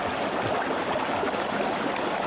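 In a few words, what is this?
stream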